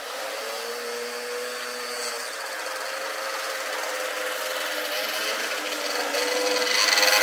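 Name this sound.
motor scooter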